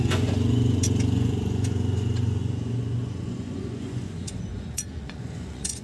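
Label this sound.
vehicle engine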